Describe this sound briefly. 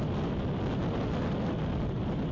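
Strong wind buffeting an outdoor camera's microphone: loud, steady rumbling noise with no let-up.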